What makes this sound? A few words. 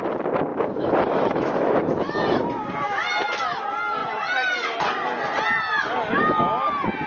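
crowd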